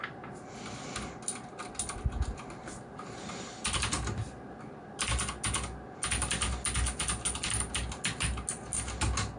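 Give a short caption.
Geekstar × Deck Hassium Pro 108 mechanical keyboard with clicky blue switches being typed on fast, in bursts of rapid keystrokes separated by short pauses.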